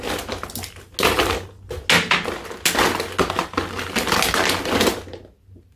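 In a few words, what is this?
plastic packaging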